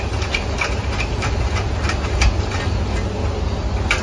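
Light, irregular clicks and taps, a few a second, from metal parts being handled as the cap and spring are pressed back into a propane patio heater's valve housing, over a low steady rumble.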